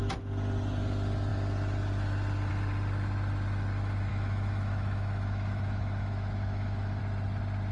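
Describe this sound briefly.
Bobcat L28 articulated loader's engine idling steadily.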